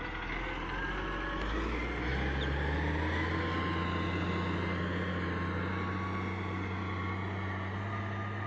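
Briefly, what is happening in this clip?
Claas Arion 630 tractor's six-cylinder diesel engine running steadily while ploughing.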